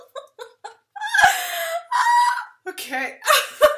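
A young woman's wordless vocal reaction: short bursts of laughter and two longer, loud, high-pitched voice sounds in the middle, a genuine outburst of feeling.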